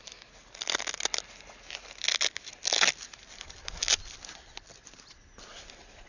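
Packaging of a new spinning reel being torn open and crinkled by hand, in about four short rustling bursts over the first four seconds.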